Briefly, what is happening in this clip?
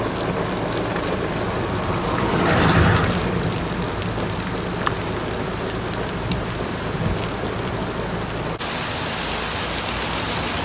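Steady rain falling.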